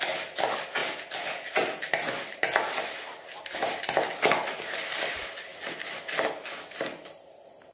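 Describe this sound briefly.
A metal spoon stirring and scraping dry tapioca starch and salt around a plastic bowl.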